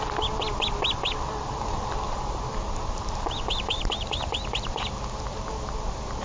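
Osprey calling at the nest: two runs of short, high chirps, each note rising then falling, about five notes near the start and a longer run of about eight notes a few seconds later.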